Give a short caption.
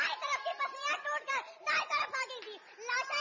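A woman's high-pitched voice speaking without pause, with only brief breaks between phrases.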